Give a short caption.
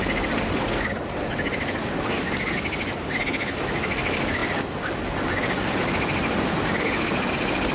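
Steady heavy rain falling on leafy trees.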